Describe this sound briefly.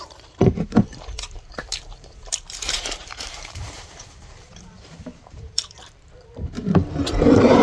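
Person eating close to the microphone: chewing and crunching.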